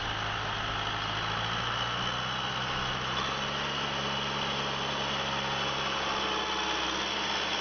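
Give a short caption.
Diesel farm tractor engines running steadily under load.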